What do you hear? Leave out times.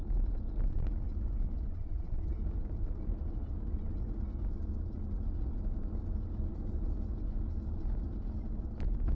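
Steady low rumble of road and engine noise heard inside a Kia Carens cruising on the road.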